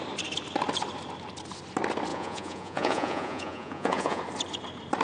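Tennis rally: sharp racquet-on-ball hits about once a second as the players trade groundstrokes, over a low background of the crowd and court.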